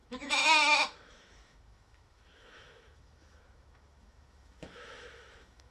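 One-month-old Gissar ewe lamb bleating once: a single wavering bleat just under a second long, starting about half a second in.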